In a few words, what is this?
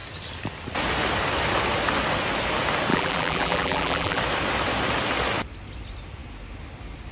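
cat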